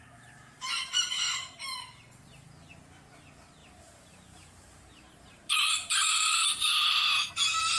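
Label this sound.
rooster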